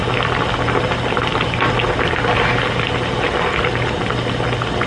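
Pot of spicy Korean army base stew at a boil, bubbling and crackling steadily, with one sharper click about two seconds in.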